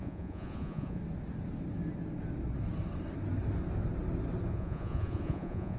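Steady low rumble of a boat's engine and wind at sea, with a short high hiss about every two seconds.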